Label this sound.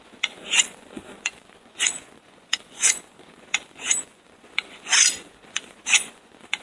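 ferro rod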